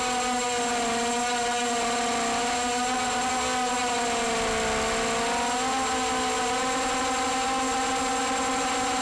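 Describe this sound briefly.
Motor and propeller of a small radio-controlled aircraft, heard very loud and close through its onboard camera, holding one steady pitch.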